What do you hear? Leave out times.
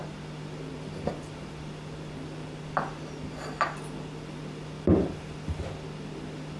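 Kitchenware and ingredients set down and moved on a stone countertop: about a dozen separate knocks and clinks at irregular intervals, some from glass such as a measuring jug. A faint steady hum underneath.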